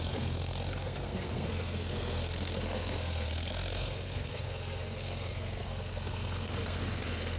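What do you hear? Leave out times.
1953 Farmall tractor engine running steadily as the tractor passes close by, pulling a rear grading blade along the driveway.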